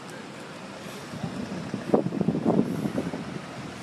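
Town-centre traffic noise with a motor vehicle going by, louder for a second or two in the middle, over a steady background hum.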